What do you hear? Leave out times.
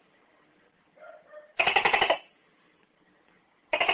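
Gecko calling.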